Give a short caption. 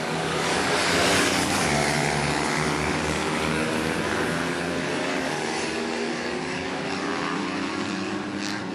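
A field of pit bikes racing, several small single-cylinder engines running at once, revving up and down through the corners and straights as they pass near and far, with overlapping rising and falling pitches.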